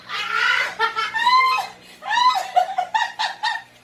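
Loud hearty laughter: high, rising squeals of laughing, then a quick run of short ha-ha pulses about three seconds in, dying down near the end.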